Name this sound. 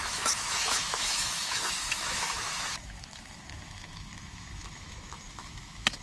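frying food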